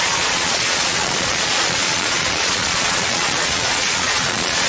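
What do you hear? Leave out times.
Loud, steady static hiss, like white noise, with no change in level.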